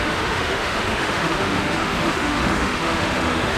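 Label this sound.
water slide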